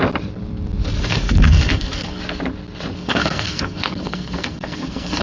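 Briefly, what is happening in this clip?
Handling noises as fabric scraps are moved and pressed against a collage board: irregular rustles and light knocks.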